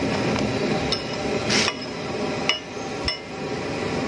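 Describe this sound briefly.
A spatula knocking and tapping on a hot griddle as a porotta is flipped and turned. There are several short, sharp knocks spread through, over a steady hiss.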